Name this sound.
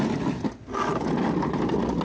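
ride-on toy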